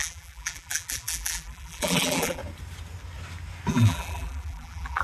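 Light metallic clicks and clinks of hand tools and small engine parts being handled, a quick run of them in the first second and a half, then a short scrape about two seconds in.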